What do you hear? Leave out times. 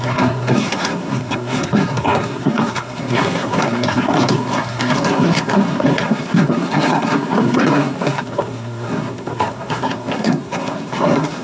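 Dry twigs rustling, crackling and snapping as handfuls of kindling are pushed into the firebox of a small folding titanium wood stove, with irregular clicks and knocks of sticks against the thin metal.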